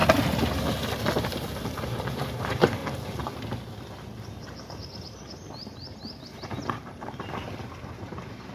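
Small hatchback car driving away over a muddy, stony dirt road, its engine and tyre noise fading steadily as it goes. A few sharp knocks come along the way.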